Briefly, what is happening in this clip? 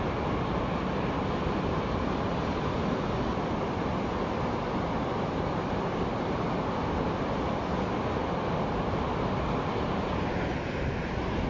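Ocean surf: waves breaking and washing in, a steady, unbroken rush of water noise.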